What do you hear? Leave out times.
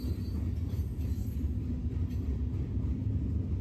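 Freight train of gondola and hopper cars rolling past: a steady heavy rumble of steel wheels on the rails, with high-pitched wheel squeal coming and going.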